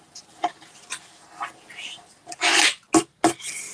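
Scored cardstock being folded and pressed flat by hand: light paper rustling and scraping with a few soft taps, the loudest rustle a little before three seconds in.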